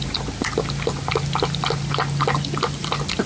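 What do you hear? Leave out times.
Young puppy lapping milk from a bowl.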